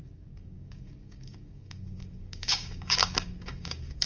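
Clear cellophane wrap being peeled off a rolled canvas. It handles quietly at first, with a few faint ticks, then crinkles and crackles sharply from about halfway through.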